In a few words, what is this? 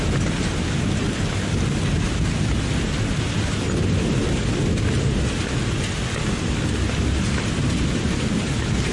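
thunderstorm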